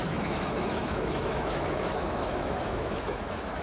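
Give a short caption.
A 15-inch gauge miniature steam train, hauled by the Mountain-class 4-8-2 locomotive Hercules, rolling away along the track, its running noise fading steadily as it draws off.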